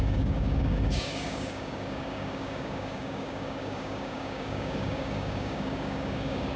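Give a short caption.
Caterpillar 3126B diesel engine of a crane truck running under load while the telescopic crane boom is worked.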